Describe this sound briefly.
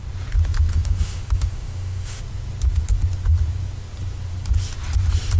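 Computer keyboard typing.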